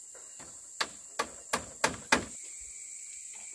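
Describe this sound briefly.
Hand-tool work: groups of three to five sharp strikes in quick succession.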